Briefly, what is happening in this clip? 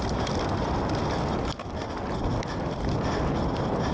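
Wind rushing over a GoPro microphone together with a downhill mountain bike's tyres rumbling over rough grass and dirt at racing speed.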